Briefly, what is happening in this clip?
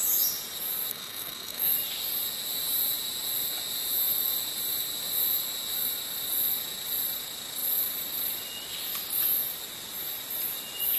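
Rainforest insect chorus: a high pulsing buzz over steady shrill tones.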